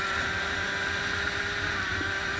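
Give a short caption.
Racing kart engine heard from on board the kart.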